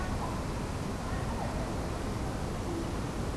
Berlin: Vermessungspunkt Maybachufer / Bürknerstraße - Klangvermessung Kreuzkölln ::: 26.10.2011 ::: 03:01
Berlin, Germany, 26 October